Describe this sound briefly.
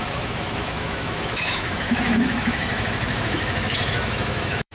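An engine idling steadily, with a few sharp clinks of steel serving utensils.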